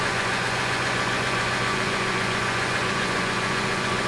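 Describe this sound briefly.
GAZelle van's engine idling steadily.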